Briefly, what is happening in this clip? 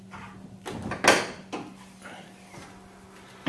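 A car hood being opened: a few sharp clicks and knocks from the latch and hood.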